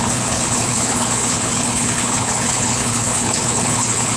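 Steady background hiss with a faint low electrical hum, even throughout, with no distinct events.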